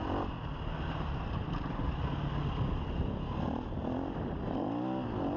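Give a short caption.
KTM EXC 250 F's single-cylinder four-stroke engine heard from on board, its revs rising and falling over and over as it accelerates and shifts through the gears, over a steady rush of wind on the microphone.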